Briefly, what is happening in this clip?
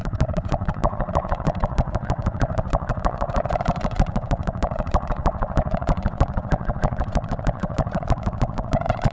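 No-input mixer feedback.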